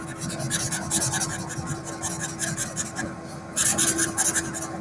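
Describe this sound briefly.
Felt-tip marker scribbling fast back and forth on paper, coloring in an area in quick scratchy strokes.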